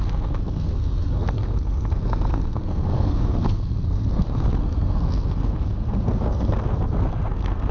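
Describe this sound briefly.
Wind buffeting an action camera's microphone on a mountain bike riding a rough, wet gravel track. The rumble carries constant rattling and knocking from the bike over the stones.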